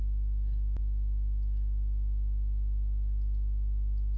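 Loud, steady electrical mains hum on the recording, a low buzz that does not change, with a single sharp click about a second in.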